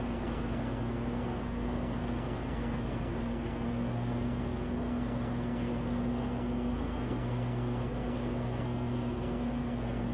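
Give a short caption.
Cub Cadet 2554 garden tractor's engine running steadily while mowing, with its mower deck noise.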